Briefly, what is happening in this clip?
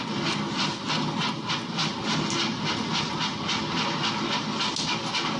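Railway carriage running at speed.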